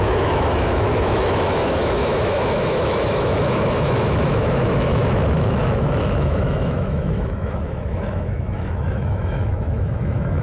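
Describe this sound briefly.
Jet aircraft flying past.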